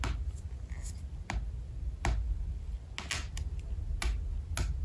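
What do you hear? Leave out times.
Small shungite stone tapped against a tablet's glass touchscreen: about eight faint, light clicks at irregular intervals over a low steady hum.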